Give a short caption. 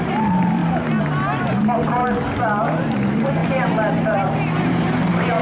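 Engines of several small stock race cars running on a dirt track, their pitch rising and falling again and again as the cars throttle up and slow down, with people talking over them.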